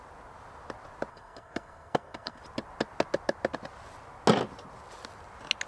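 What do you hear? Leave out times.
A plastic bucket lid clicking and tapping as a 1.5-inch test cap is pushed and worked into a hole cut in it, so that it sits snug. It is a string of light clicks.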